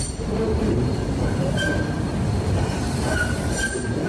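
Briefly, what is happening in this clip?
MBTA Green Line light-rail train rolling through an underground station, its steel wheels squealing on the rails in several high, shifting tones over a steady low rumble.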